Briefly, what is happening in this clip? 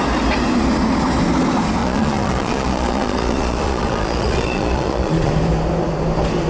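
Tail end of a Norfolk Southern double-stack intermodal freight train rolling past, the cars running loud over the rails.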